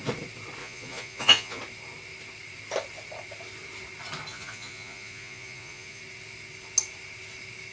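Kitchen clatter from handling utensils and containers: a few sharp clicks and knocks, the loudest about a second in and a last one near the end, over a steady faint hum.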